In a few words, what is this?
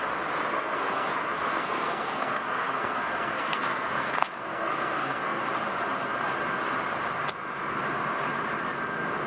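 rushing water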